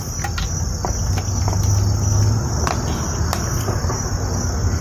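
Crickets chirping in a steady, continuous high trill, with two faint clicks about three seconds in.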